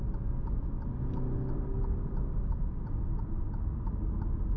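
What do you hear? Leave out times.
Inside the cabin of a 2022 Alfa Romeo Giulia Veloce with its 2.0-litre turbocharged four-cylinder engine, driving at motorway speed: a steady deep rumble of engine and road noise.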